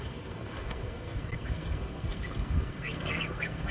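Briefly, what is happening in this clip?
Ducklings peeping.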